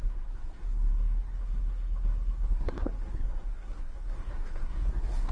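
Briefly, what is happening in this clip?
An off-road vehicle crawls over a rocky dirt trail, giving a steady low rumble. Several knocks and rattles from the rough ground come through it.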